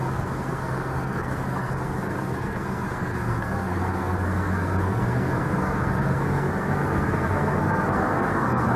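Steady low drone of distant engine noise, with a low hum that shifts pitch now and then and swells slightly near the end.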